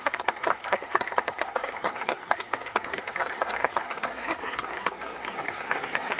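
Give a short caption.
Audience applauding.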